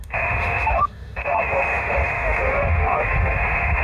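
Elecraft KX2 transceiver's speaker playing single-sideband reception on the 20-metre band: narrow, tinny static with a weak, hard-to-make-out voice in it, a distant station coming back to a CQ call. The static drops out briefly about a second in.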